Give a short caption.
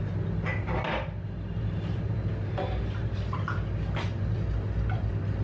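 A few knocks and clinks of kitchen items being handled.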